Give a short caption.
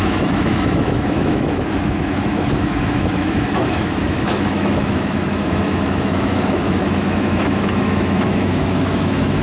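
Hitachi Zaxis 210F amphibious excavator's diesel engine running steadily while the machine works, with an occasional knock.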